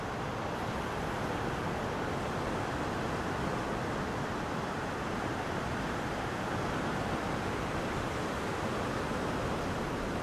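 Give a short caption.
Steady rush of surf breaking along the shore, mixed with wind.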